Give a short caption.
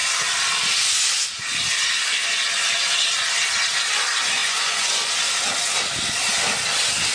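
LNER A1 Pacific No. 60163 Tornado, a three-cylinder steam locomotive, passing close by with a steady hiss of steam escaping at its cylinders.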